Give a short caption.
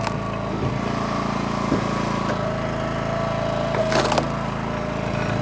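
Split-Fire 3490 two-way log splitter's fuel engine running steadily under the work, with about six sharp cracks and knocks of firewood being split and handled.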